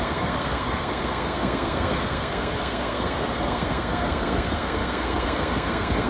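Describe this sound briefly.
Wood-Mizer LT40 sawmill's engine running steadily, without a cut being made.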